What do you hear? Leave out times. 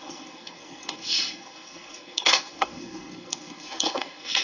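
Typing on a computer keyboard.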